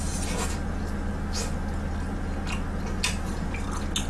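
Close-miked chewing of a bite of pizza: soft wet mouth sounds with several short clicks and smacks, over a steady low hum.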